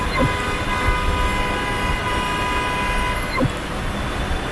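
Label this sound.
background noise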